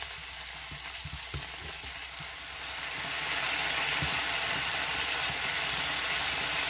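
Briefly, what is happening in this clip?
Chicken breast pieces frying in oil in a pan, sizzling steadily while they are stirred with wooden chopsticks, with a few sharp clicks.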